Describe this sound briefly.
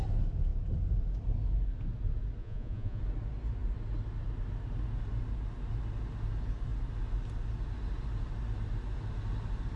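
Steady road and engine rumble of a car driving along a highway, deep and even throughout.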